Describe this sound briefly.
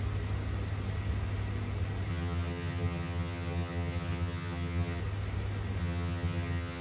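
A steady, unchanging low mechanical hum with an even hiss and a faint high steady whine over it.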